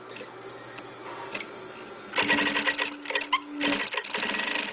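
Juki DDL-5550 single-needle industrial lockstitch sewing machine, fitted with a rolling foot, stitching through a strip of thick leather. It starts about halfway in, runs for about two and a half seconds with a steady hum under the rapid stitching, and stops suddenly.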